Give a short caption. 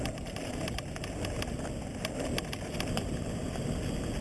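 Mountain bike riding fast down a gravel and dirt trail: a continuous rush of wind on the action camera's microphone with tyre noise and the bike's clattering and rattling over rough ground.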